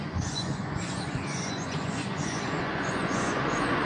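A car approaching along the road, its engine and tyre noise rising steadily through the second half. Faint high bird chirps repeat in the background.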